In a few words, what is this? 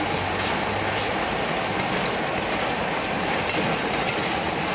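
diesel locomotive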